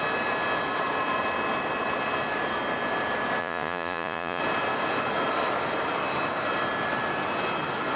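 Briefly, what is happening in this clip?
Eurocopter EC130 tour helicopter in flight, heard from inside the cabin.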